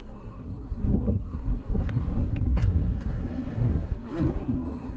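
Hardtail mountain bike rolling over asphalt during manuals: tyre roar and wind on the microphone, with several sharp clicks and knocks from the bike. A steady low hum comes in about three and a half seconds in.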